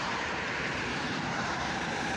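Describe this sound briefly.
Traffic passing on a highway: vehicles go by.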